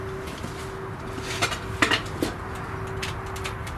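A steel skimming tool clinking and scraping against a clay crucible while dross is skimmed off molten aluminium. There are a handful of sharp metallic clinks, the loudest around the middle, over a faint steady hum.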